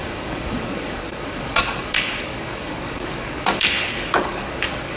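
Snooker balls clicking: about six sharp clicks of the cue tip on the cue ball and of ball striking ball, each with a short ringing tone. The clicks come in pairs, a couple of seconds apart.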